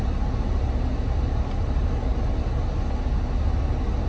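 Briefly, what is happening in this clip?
Jeep Wrangler JK's 3.6-litre Pentastar V6 idling steadily, heard from inside the cabin as an even low rumble.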